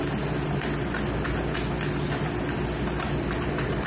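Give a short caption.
A deck of tarot cards being shuffled by hand: faint scattered card clicks and taps over a low steady room hum.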